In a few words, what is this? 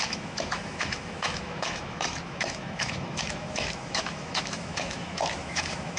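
mortar and pestle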